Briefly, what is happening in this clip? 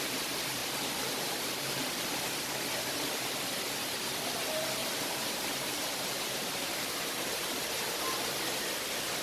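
Steady, even rushing noise like running water.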